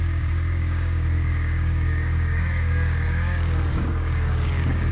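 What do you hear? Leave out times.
Snowmobile engine at high revs, its pitch dipping and recovering several times as the throttle is eased off and reapplied.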